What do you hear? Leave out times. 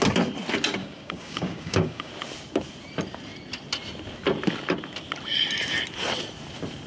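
Irregular sharp knocks and splashes as a fish hooked in the side is landed and thrashes against the boat.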